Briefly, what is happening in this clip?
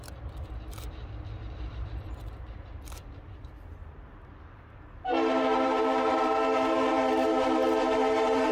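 Diesel locomotive approaching with a low engine rumble.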